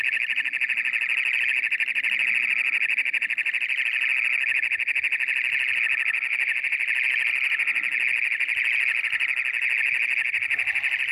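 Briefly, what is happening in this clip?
Male Great Plains toad giving its mating call: one long, loud, high-pitched buzzing trill, held steady without a break, its vocal sac fully inflated.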